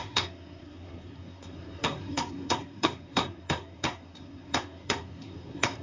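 A hammer striking metal in a steady run of sharp blows, about three a second, pausing for about a second and a half after the first four. A low steady hum sits underneath.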